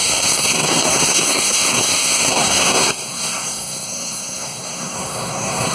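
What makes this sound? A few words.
plasma cutter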